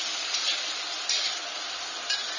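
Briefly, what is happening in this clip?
Sliced zucchini sizzling in hot oil in a wok, stir-fried with a metal spatula that scrapes and clicks against the pan.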